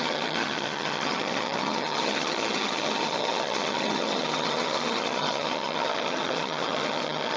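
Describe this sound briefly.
A CAT 352F hydraulic excavator and a CAT D6T bulldozer working in mud, their diesel engines running steadily with a continuous high whine over the engine noise.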